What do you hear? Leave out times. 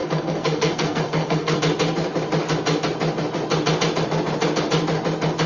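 CNY E900 computerised embroidery machine stitching a design: the needle bar beats out a fast, even run of strokes over a steady motor hum as the hoop carriage moves the fabric.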